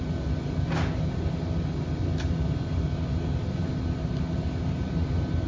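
Steady low mechanical hum of running workshop machinery or ventilation, with two brief swishes, one about a second in and another about two and a half seconds in.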